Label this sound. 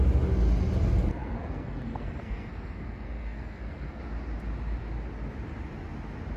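bus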